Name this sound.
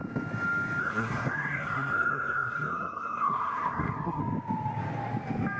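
siren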